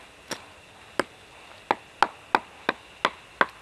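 A hand tool striking wood: about nine sharp blows, the first two softer and slower, then a louder run at roughly three blows a second.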